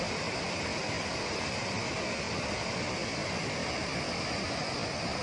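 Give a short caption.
Wide waterfall in full flood, a broad curtain of muddy river water pouring over a rock ledge.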